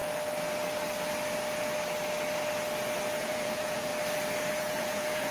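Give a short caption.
Steady whooshing machine noise with a constant whine, like an appliance's motor running.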